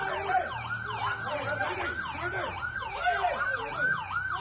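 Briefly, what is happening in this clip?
Police siren on a yelp, rapid up-and-down sweeps repeating over and over without a break.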